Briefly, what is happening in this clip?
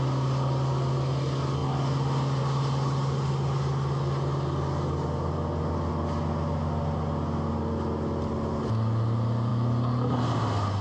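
An engine running steadily at a constant speed.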